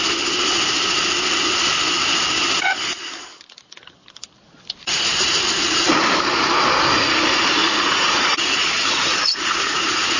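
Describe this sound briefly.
Drilling machine running a twist drill through a metal plate: a steady cutting grind, in four passes broken by short gaps.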